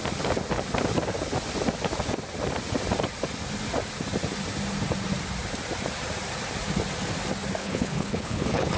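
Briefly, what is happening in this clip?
Road noise inside a moving car: a steady low rumble of tyres and engine, with irregular gusts of wind noise on the microphone.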